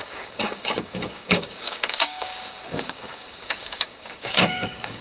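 Firewood being handled and laid in a fire pit: scattered small clicks and rustles, with two sharp knocks about two and four and a half seconds in, each ringing briefly, the second the loudest.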